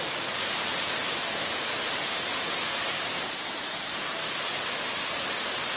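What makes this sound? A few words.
waterfall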